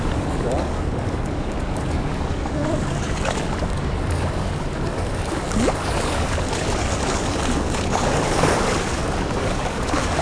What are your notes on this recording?
Long recording of the sound of the River Thames with river traffic and aircraft sounds. Recorded from Island Gardens on the Isle of Dogs 3.06.18. on Zoom H5 with external shotgun microphone by Jamie McCarthy